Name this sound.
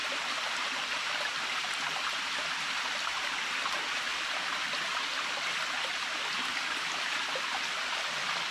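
stream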